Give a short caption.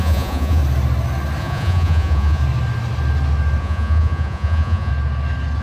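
Amtrak Piedmont passenger train passing and pulling away, led off by its rear diesel locomotive: a loud, steady low rumble with wheels clattering on the rails.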